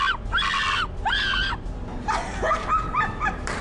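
A woman laughing loudly in a run of high, pitch-bending bursts, gloating laughter. A single sharp click comes near the end.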